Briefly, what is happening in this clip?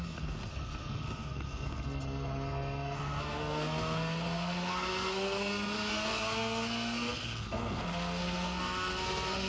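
FD3S Mazda RX-7 race car's engine heard from inside the stripped cockpit under hard acceleration. Its pitch climbs through each gear and drops sharply at each of several gear changes.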